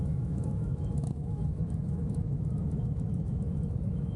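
Motorcycle engines running at low speed, a steady low rumble as a group of bikes idles and rolls slowly past.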